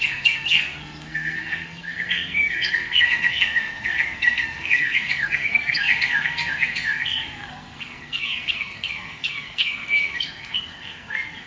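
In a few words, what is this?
birds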